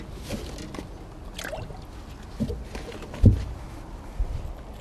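Handling noises on a small boat: a few dull knocks and rustles, the loudest about three and a half seconds in, over a low wash of water sound.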